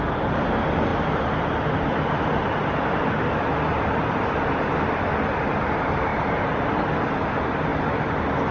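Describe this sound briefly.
Steady road traffic noise.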